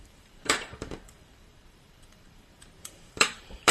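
A low thump, then four sharp clicks and knocks of small crafting tools being handled on a tabletop, two close together about a second in and two near the end.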